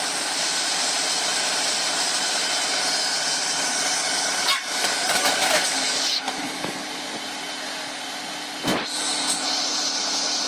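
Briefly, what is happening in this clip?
Fire engines running at the scene.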